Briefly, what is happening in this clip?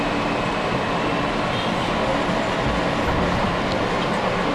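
New York City Subway E train running on the tracks, heard from inside the car.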